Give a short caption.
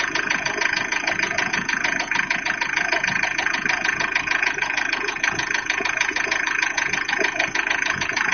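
Mazda Bongo diesel engine idling steadily with a fast, even rhythm, running while air is bled out of its injector lines after a cylinder-head rebuild.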